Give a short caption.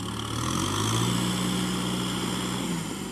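Kubota M6040 tractor's four-cylinder diesel engine running while working a rice paddy. Its speed repeatedly drops and picks up again.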